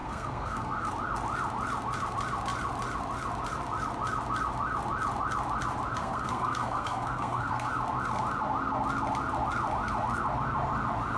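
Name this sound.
siren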